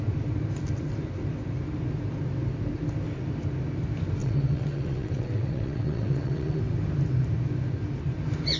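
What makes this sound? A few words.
parakeet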